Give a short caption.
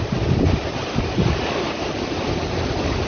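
Tropical-storm wind gusting: an unsteady buffeting rumble on the microphone over a steady rushing hiss.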